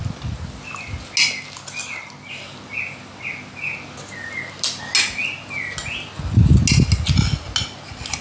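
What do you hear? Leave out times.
Metal forks and spoons clinking and scraping against ceramic plates of noodles, a scattering of sharp clinks.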